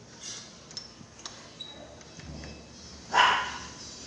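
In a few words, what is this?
dog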